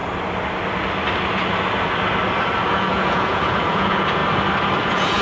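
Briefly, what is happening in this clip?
Diesel-electric railmotor set (rebuilt Victorian Railways DERMs with a Brill trailer) approaching, its engine drone steady with a low hum and growing louder.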